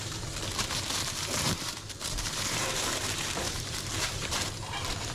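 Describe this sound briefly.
Commercial kitchen at work: a steady rushing hiss with frequent clatter and knocks of pans and utensils.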